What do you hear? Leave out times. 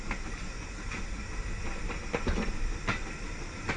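USATC S100 0-6-0 steam tank locomotive running along the line, heard close up: a steady hiss of steam and running noise, with irregular knocks and clicks from the wheels and rail joints.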